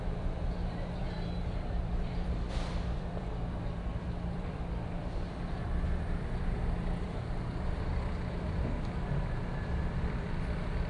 枋寮鄉海邊路, Fangliao Township - seafood market
seafood market, traffic sound, birds sound
Pingtung County, Taiwan